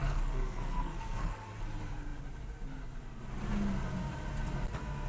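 Subaru Impreza S14 WRC rally car's turbocharged flat-four engine heard from inside the car: the revs fall over the first second and a half as the car slows, then it runs on at lower revs with a brief rise about four seconds in.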